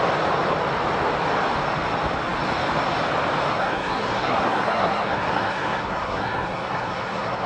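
Airbus A320-214's CFM56 jet engines idling on the ground: a steady rushing noise with a faint high whine, easing slightly near the end.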